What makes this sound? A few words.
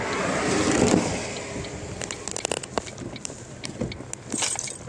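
road traffic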